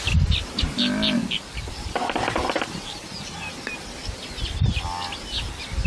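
Scattered animal calls and chirping in open country: a few short pitched calls, a rapid chattering call about two seconds in, and another short call near the end.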